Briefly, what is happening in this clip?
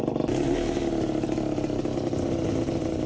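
Dirt bike engine revving, its pitch rising and falling again and again.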